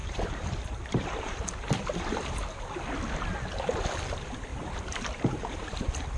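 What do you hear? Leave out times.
Kayak paddling on a river: paddle splashes and scattered knocks against the hull, under a steady rumble of wind on the microphone.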